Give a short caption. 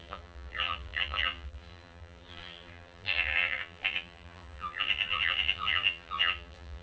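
Bold-striped tit-babbler (ciung-air coreng) calls.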